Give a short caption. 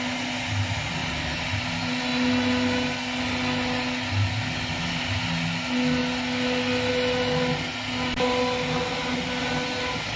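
CNC router spindle motor running with a steady high whine while the bit carves a relief pattern into wood, the cutting noise swelling and easing as the bit moves through the cut.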